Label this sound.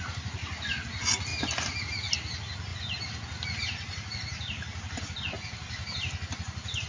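bird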